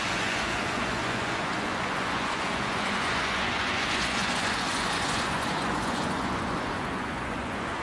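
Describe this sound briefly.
Steady road traffic noise from a busy multi-lane city road, swelling several times as vehicles pass.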